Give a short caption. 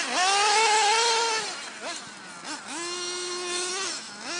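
Small high-revving nitro engine of a Losi 1/8-scale RC buggy being driven hard, its high-pitched note climbing and falling over and over as the throttle is opened and let off.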